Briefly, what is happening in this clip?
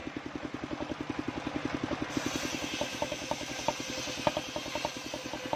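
Engine-driven sawmill circular saw running with a steady engine hum.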